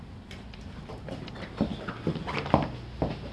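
Small forks clicking and scraping on china plates while eating cake, a run of short, scattered clicks that come more often in the second half.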